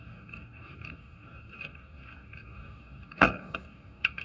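Hand tools working on the tensioner's mounting bolts under a truck's hood: scattered light ticks over a steady low rumble, then a sharp metal clank about three and a half seconds in, followed by a few smaller clinks.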